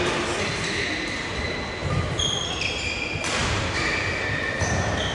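Short, high squeaks of shoes on a sports-hall court floor and a single sharp knock about three seconds in, over a low murmur in the large hall.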